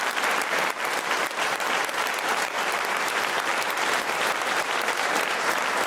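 An audience applauding steadily, many hands clapping together, with the people on stage clapping along.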